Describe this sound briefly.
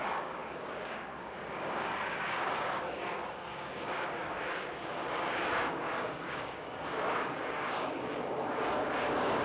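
F-22 Raptor's twin Pratt & Whitney F119 afterburning turbofans at high power during a low aerobatic pass, a loud jet rumble.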